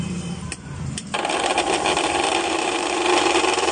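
Ameet mixer grinder's motor switched on about a second in and running with no jar fitted, with a loud, harsh mechanical noise. This is the excessive running noise of a faulty mixer that the repair sets out to cure.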